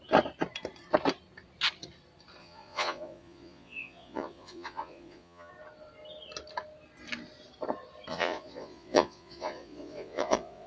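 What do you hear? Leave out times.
Light, irregular clicks and taps of a metal licence-plate bracket being handled and fitted against a motorcycle's plastic tail fairing.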